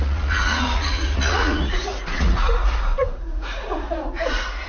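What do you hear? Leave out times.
Frightened, shaky breathing and gasps.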